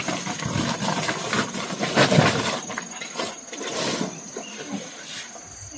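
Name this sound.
handling noise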